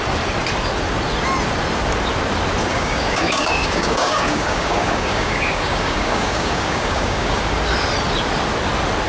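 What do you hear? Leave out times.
Low steady outdoor background ambience with faint bird chirps.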